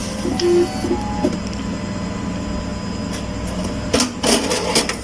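Cash deposit machine's note-handling mechanism running as it returns the banknotes from a cancelled deposit, with a few sharp clacks about four seconds in.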